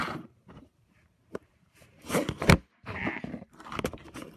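Scraping, rustling and clicking of things being handled close to the microphone, in short bursts with a sharp click about two and a half seconds in.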